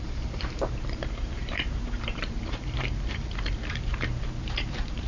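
A person biting into and chewing a piece of fried plantain, with faint, scattered wet mouth clicks.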